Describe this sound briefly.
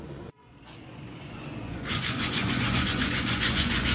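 Wooden hammer handle being hand-sanded with sandpaper: fast back-and-forth rubbing strokes.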